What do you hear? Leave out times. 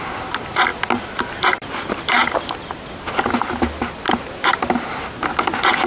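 Footsteps on a dirt and stone path.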